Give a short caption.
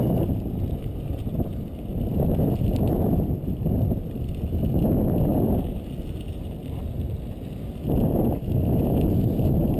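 Bicycle rolling fast downhill on a snowy dirt road, heard as a low rumble of wind and road noise on the camera's microphone that surges in irregular gusts.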